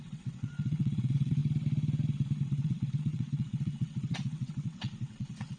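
An engine idling with a fast, even putter, dipping briefly near the start and then steady. Several sharp knocks come in the second half.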